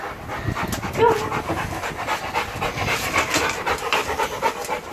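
Large black dog panting rapidly close to the microphone, with a brief high-pitched sound about a second in.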